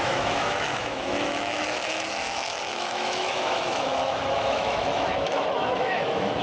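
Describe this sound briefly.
A big-block Chevy V8 pickup and a Camaro launching side by side off a drag-strip start line and accelerating away hard, their engines running at full throttle and changing pitch as they pull away.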